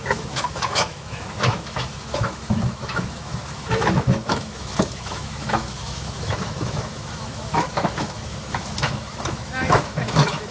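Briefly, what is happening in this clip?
Backhoe's diesel engine running steadily while its bucket crushes a scrapped car body, with irregular crunches, clanks and bangs of bending metal throughout.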